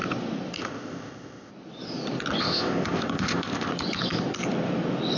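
Computer keyboard typing, with quick key clicks in two runs, the second starting about two seconds in, as a login password is typed. A steady hiss runs underneath.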